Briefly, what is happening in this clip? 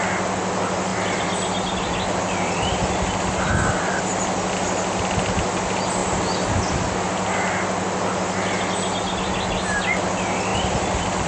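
Outdoor nature ambience.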